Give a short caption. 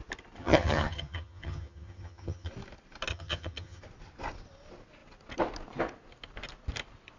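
Scattered light clicks and rustles of enamelled copper winding wire being handled and worked into the slots of a three-phase motor stator.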